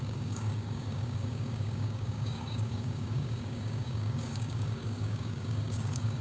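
Chhana kofta balls sizzling as they fry in hot oil in an aluminium kadai, over a steady low hum, with a few faint clicks.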